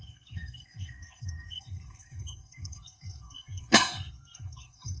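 Outdoor field ambience. Soft low thumps repeat about three times a second, with faint bird chirps, a short whistle in the first second and a thin steady high tone. About four seconds in there is one sharp crack, the loudest sound, as hands grab a chain-link fence.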